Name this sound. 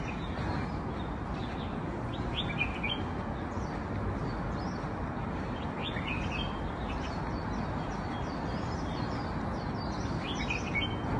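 bird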